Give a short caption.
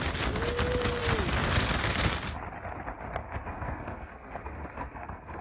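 Tent fabric flapping and cracking rapidly in strong gusty wind, with wind rushing over the microphone.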